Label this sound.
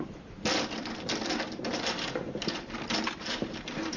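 crowd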